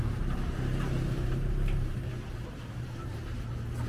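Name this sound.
vehicle engine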